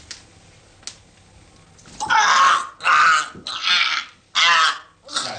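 A few faint clicks, then a man's hoarse, strangled cries as a hand grips his throat: five rough gasping bursts in quick succession, starting a bit over one and a half seconds in.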